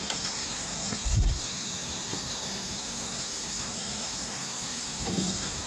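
Steady, high-pitched chorus of summer insects. A dull low thump comes about a second in, and a fainter one near the end.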